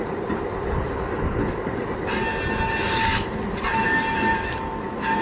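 Diesel cab locomotive rumbling slowly along the track while its air horn sounds three blasts. The first blast starts about two and a half seconds in and is the longest; two shorter blasts follow close together.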